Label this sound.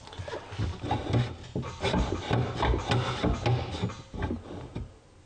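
engine mount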